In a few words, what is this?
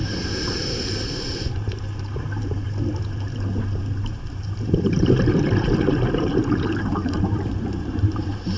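scuba regulator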